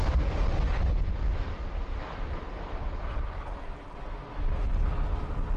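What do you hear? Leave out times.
Airbus A320neo's geared turbofan engines heard as the airliner passes low on landing approach and moves away.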